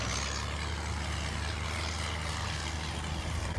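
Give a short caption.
Diesel engines of heavy earth-moving machinery (an excavator.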